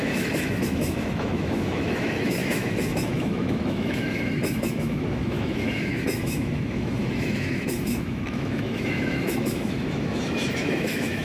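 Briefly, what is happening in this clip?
Double-stack container train's well cars rolling past at speed.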